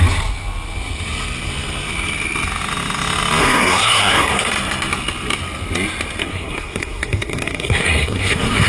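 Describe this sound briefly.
Dirt bike engines revving up and down.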